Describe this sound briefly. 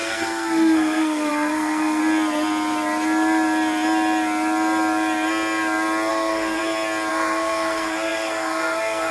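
Small electric motor whining at a steady pitch as it slowly drives a model ship's bow visor open.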